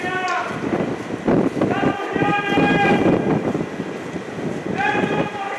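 Men shouting protest chants in long held calls of about a second each, three of them, over rough street noise.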